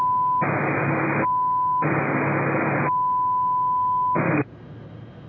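Censor bleep masking a phone number read over air traffic control radio: a steady high beep tone sounds three times, broken by three bursts of radio hiss, and stops about three-quarters of the way in, leaving a faint hiss.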